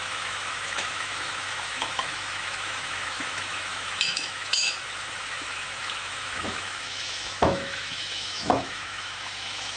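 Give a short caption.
Soy sauce with ginger, lemongrass and chili boiling hard in a pan.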